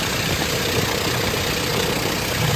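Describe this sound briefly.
Motorized outrigger boat (bangka) engine running steadily while under way: a loud, even, low drone that shifts slightly in tone a few times.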